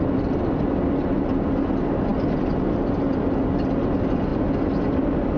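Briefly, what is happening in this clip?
Semi-truck's diesel engine running steadily under way, heard from inside the cab as an even drone over road rumble.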